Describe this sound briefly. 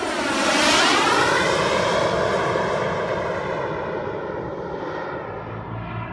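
Lockheed F-104 Starfighter's J79 turbojet on a flyby.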